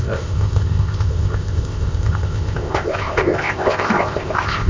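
Hands scooping and squelching through wet mud, with scattered short wet clicks and splats that grow busier about three seconds in, over a steady low rumble.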